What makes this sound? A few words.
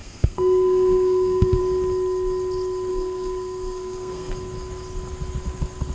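singing bowl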